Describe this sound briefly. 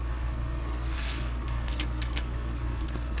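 Light rustles and scattered clicks of a plastic adhesive stencil transfer being handled and positioned on a sign board, over a steady low hum.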